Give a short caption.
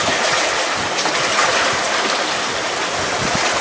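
Steady rush of wind and water around a sailboat under sail in rough, choppy seas.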